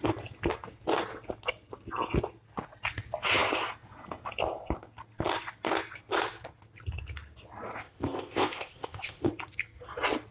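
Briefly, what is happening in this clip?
Close-miked eating of chicken curry with rice and dal: wet chewing and smacking with irregular crunchy bites.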